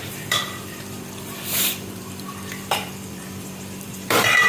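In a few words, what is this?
ladle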